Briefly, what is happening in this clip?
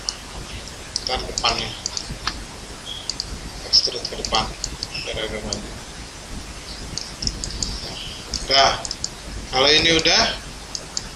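Scattered, irregular clicks of a computer mouse at the desk while working in 3D modeling software, fairly quiet.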